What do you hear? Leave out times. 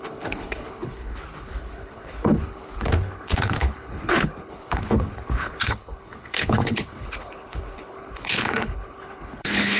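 Freshly 3D-printed plastic frame parts being handled and removed from the printer: a run of sharp clicks, snaps and clattering knocks on a wooden desk.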